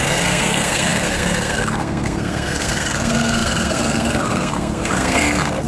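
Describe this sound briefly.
MN86KS mini RC crawler's small electric motor and gearbox whining as the truck drives over dirt and leaves, the pitch rising and falling with the throttle.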